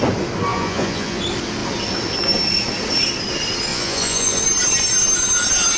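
Passenger train rolling with its steel wheels squealing on the rail: thin high-pitched squeals that build up and grow louder from about halfway through, over the steady rumble of the cars.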